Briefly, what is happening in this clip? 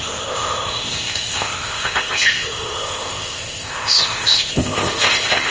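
Forest ambience with a steady high-pitched insect drone.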